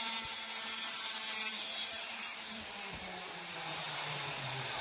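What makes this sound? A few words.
circular saw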